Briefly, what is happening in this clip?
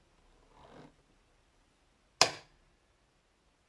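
Irregular short scrapes and knocks, about a dozen spread unevenly, as hands pull thread and handle the work on the embroidery machine's table. The machine itself is not running.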